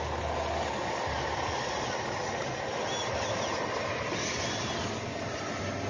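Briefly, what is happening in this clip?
Radio-controlled construction models at work.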